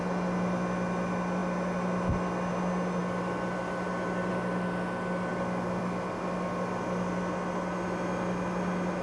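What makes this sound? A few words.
milling machine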